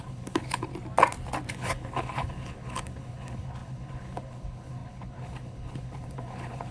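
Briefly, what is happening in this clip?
Rigid Ultra Pro plastic card holders clicking and tapping against one another as they are handled and shuffled in a box, in irregular single clicks. A low steady hum runs beneath.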